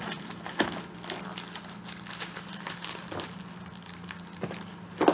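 Clear plastic bag of yarn being handled and crinkling, with sharper crackles about half a second in and again near the end.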